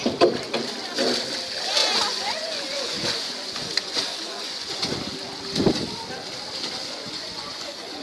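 Splashing of a swimmer's overarm strokes in choppy sea water, over a steady wash of waves, with voices calling out now and then.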